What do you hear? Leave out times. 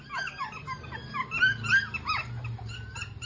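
Several young puppies crying: a dense, overlapping run of short, high-pitched whines and squeaks.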